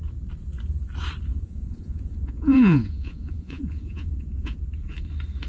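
A man chewing a mouthful of wrap, with small clicks over a steady low rumble. About two and a half seconds in he gives one loud, short hum that falls in pitch.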